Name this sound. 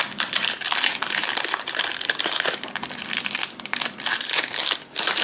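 foil wrapper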